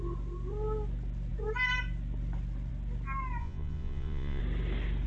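A domestic cat meowing: a few short calls, the loudest about one and a half seconds in and the last falling in pitch. The cat makes them while carrying its fetch toy back.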